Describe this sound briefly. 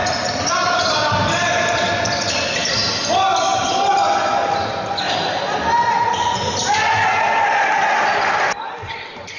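Indoor basketball game sound: a ball bouncing on a hardwood court, with faint voices in a large hall.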